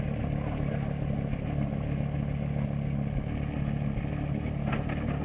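Porsche Carrera GT's 5.7-litre V10 idling steadily, not revving.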